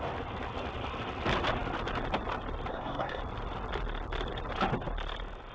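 Dashcam recording inside a car skidding off a snowy road and running onto rough ground: a loud, dense rumble, with a thump about a second in and another about four and a half seconds in.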